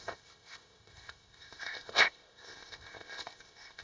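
Pages of a paperback book being turned and riffled by hand: faint paper rustles and small clicks, with the loudest rustle about two seconds in.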